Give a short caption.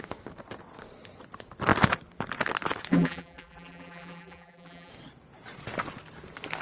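Hands working the sheet-steel body of a Country Smokers portable pellet grill: a run of sharp knocks and clicks as a sticker is peeled off and the lid is opened and handled.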